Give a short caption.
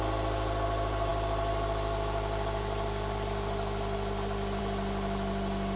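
Toyota Voxy 80 G's 2.0-litre four-cylinder catching on a cold start and idling high and steady through its factory sport exhaust with a sound-tuned sub-muffler, a high-pitched note from the tailpipes.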